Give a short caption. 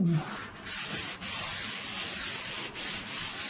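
A hand rubbing soft pastel into sketch-pad paper to blend it, a dry papery hiss in repeated back-and-forth strokes.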